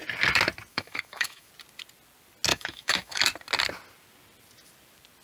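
Small die-cast Hot Wheels cars clicking and clattering against one another as they are handled, in two quick flurries of clicks and then a single click near the end.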